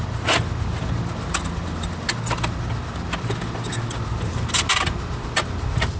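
Metal clinks and knocks as a condenser fan blade and its motor on the fan grille panel are handled: a sharp knock about half a second in, and a louder cluster of clanks about four and a half seconds in. A steady low mechanical hum runs underneath.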